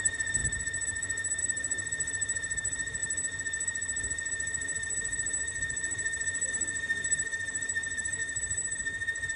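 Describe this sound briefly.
Lathe boring tool cutting inside a spinning metal rotor hub, giving a steady high-pitched squeal at one pitch over the low run of the lathe.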